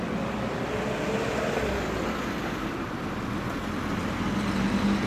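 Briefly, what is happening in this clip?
Road traffic on a town street: cars passing one after another, with three louder passes that swell and fade over a continuous engine and tyre hum.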